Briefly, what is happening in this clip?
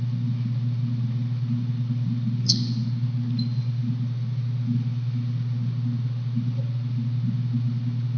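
Steady low electrical hum.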